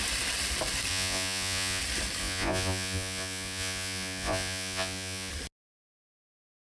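Stir-fried perilla leaf shoots sizzling in a pan just taken off the heat, tossed with a spatula that knocks against the pan a few times, loudest about two and a half seconds in. The sound cuts off abruptly near the end.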